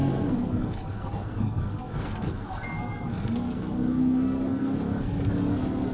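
Police car siren cycling over the patrol car's engine, which accelerates hard.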